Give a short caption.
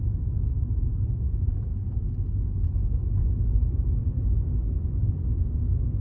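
Steady low rumble of a car driving along a city street, engine and tyre noise, with a few faint clicks.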